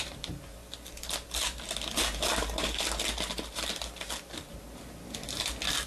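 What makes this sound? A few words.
card pack wrapper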